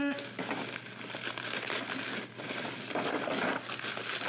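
Bubble wrap being handled and crumpled by hand, crinkling with many small crackles.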